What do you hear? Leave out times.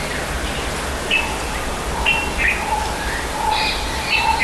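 Tropical seasonal forest ambience of several birds calling at medium distance.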